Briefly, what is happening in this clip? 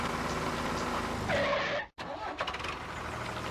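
Tractor engine sound running steadily at a constant pitch, which goes with the toy tractor's wheels spinning in the sand.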